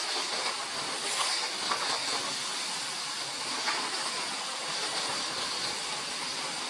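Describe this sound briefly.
High-pressure washer lance spraying water onto a car's bodywork and wheel, a loud steady hiss.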